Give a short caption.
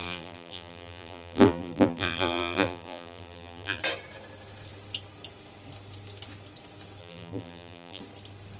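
Battered cauliflower florets sizzling and crackling in hot oil in an iron kadhai, with many small pops.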